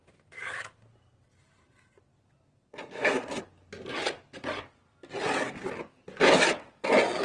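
A hand plastering tool scraping thin mortar across a rough cement wall as it is spread on: one short scrape about half a second in, then after a pause a run of five scrapes in quick succession.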